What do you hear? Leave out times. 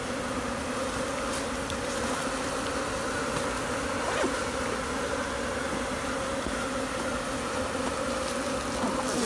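A colony of honey bees buzzing in a steady, continuous hum as it is moved from a hollow log into a hive box.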